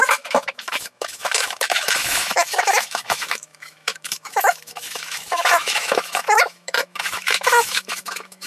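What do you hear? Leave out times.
Cardboard box and polystyrene foam packing being handled: the foam insert sliding out of the box and the foam lid pulled off, in irregular bouts of scraping and rubbing.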